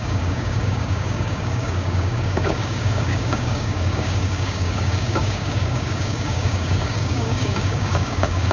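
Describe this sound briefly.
Diced chicken sizzling softly in a nonstick frying pan as a soy and oyster sauce mix is spooned in and stirred through with a plastic spatula.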